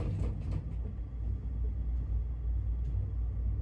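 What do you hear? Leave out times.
Skyrail suspended car running along its overhead guideway: a steady low rumble, with a few short clatters.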